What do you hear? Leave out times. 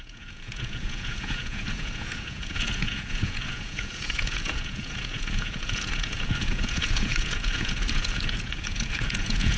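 Mountain bike riding fast over a muddy dirt trail: tyres rolling on dirt and wind on the microphone, with frequent clatters and knocks as the bike jolts over bumps.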